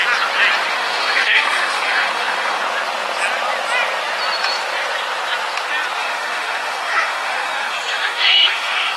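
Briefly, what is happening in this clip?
Outdoor soccer-field ambience: faint, distant shouts of players and spectators over a steady outdoor background.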